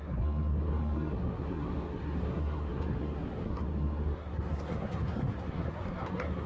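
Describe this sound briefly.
Caterpillar 330C hydraulic excavator's diesel engine running, its note rising and falling under hydraulic load as it digs.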